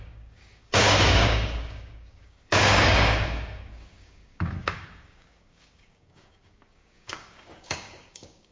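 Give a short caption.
Sledgehammer striking a crimping tool clamped in a steel bench vise, pressing a heavy cable lug onto a battery cable.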